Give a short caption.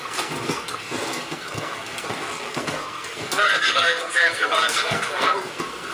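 Walking toy robot's motors and feet clicking on a hard floor in a steady, quick run of ticks.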